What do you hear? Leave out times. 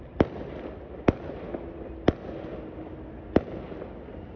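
Aerial fireworks bursting.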